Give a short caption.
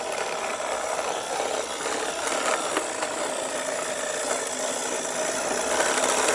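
A 16mm-scale garden railway railcar running along the track: its MFA Como gearhead motor and bevel-gear drive whirring, with the wheels rattling on the rails.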